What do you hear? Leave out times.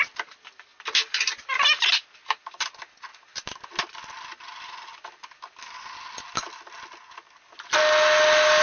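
Scattered short scraping and clicking sounds as a lathe tool scribes index lines into an aluminium collar and the spindle is turned by hand.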